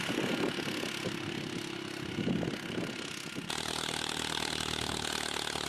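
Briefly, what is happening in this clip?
Small vehicle engines running across several short cuts, from an ATV pushing snow with a plow blade and an old tractor with a front blade. In the last part a steady, low engine drone holds as the loudest sound.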